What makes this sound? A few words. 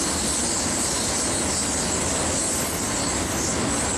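freight train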